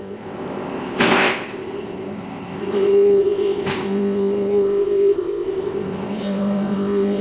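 Bending press machine running with a steady electric-motor hum, swelling for about a second near the middle, with two short bursts of noise about two and a half seconds apart.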